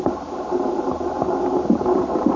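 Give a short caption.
Young Djungarian hamster nibbling seeds in a ceramic food dish: small, irregular crunching clicks over a steady low hum.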